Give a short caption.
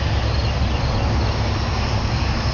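Insects droning steadily at a high pitch over a constant low rumble.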